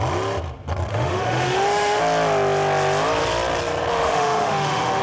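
Lifted mud-bog pickup truck's engine revving hard through the bog: the pitch climbs and is held high, dips briefly midway, climbs again and falls off near the end.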